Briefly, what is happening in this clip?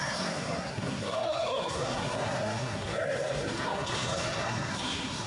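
Live indoor basketball game: the ball bouncing on a hard gym court as it is dribbled, players calling and shouting, and short high sneaker squeaks, all echoing in the hall.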